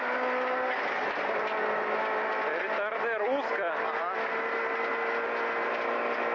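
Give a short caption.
VAZ 2108 rally car's four-cylinder engine running hard, heard from inside the cabin, its pitch falling and climbing again several times as the driver lifts off and changes gear.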